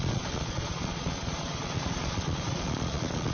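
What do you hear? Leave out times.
Homemade band sawmill running steadily, its blade cutting a slab of hard johar wood as the slab is pushed through.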